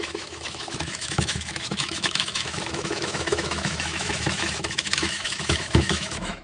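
Electric mixer with a whisk attachment running steadily as it beats thick chocolate cheesecake batter in a plastic bowl, then switched off shortly before the end.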